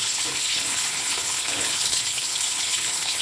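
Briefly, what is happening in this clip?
Cubed potatoes sizzling and crackling as they fry in hot vegetable oil in a non-stick frying pan while a spatula stirs them.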